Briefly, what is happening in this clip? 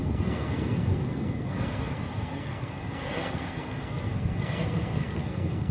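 Classic Mini racing cars' engines running and revving as a pack: a low rumble that swells several times.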